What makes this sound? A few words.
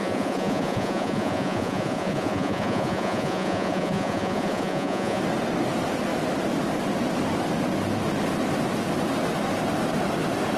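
ocean waves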